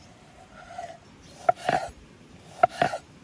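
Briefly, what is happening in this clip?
Chef's knife slicing a tomato on a wooden cutting board.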